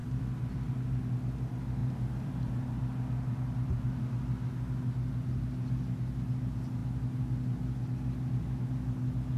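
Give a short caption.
John Deere 1188 combine harvester cutting standing wheat: its diesel engine and threshing gear make a steady drone with a fast low pulse, slowly growing louder as it comes closer.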